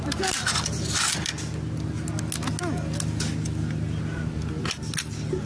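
Scattered sharp clicks and snaps of rifles being handled during dry-fire practice, over a steady low hum.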